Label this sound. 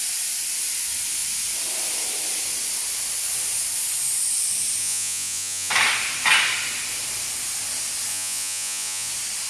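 hiss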